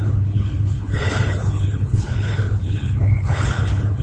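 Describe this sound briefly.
A woman breathing hard during exercise.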